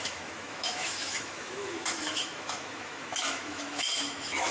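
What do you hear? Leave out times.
Steel spoon scraping and clinking against a metal kadhai while stirring tomato puree into hot spiced oil.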